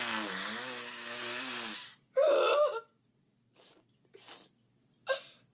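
A boy's exaggerated mock crying: one long wail that wavers and falls for about two seconds, then a loud sob, then several short sniffling breaths.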